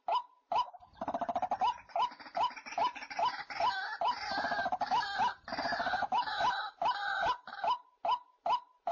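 White-breasted waterhen calling, a recording played as a hunting lure: a steady series of short notes, two or three a second, breaks after about a second into a dense stretch of overlapping, rougher calls, then returns to the steady notes near the end.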